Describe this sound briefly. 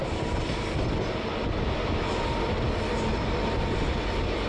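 Passenger train running along the track: a steady, loud rumble of wheels on rails.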